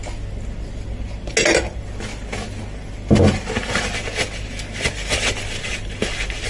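Two sharp knocks, about one and a half seconds in and again nearly two seconds later, then soft rustling of a paper napkin and small clicks as a Nutella-smeared fork is wiped clean.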